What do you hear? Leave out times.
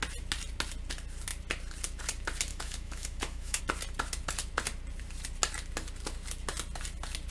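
Board game cards and cardboard pieces being handled on a tabletop: many light, irregular clicks and taps, over a low steady hum.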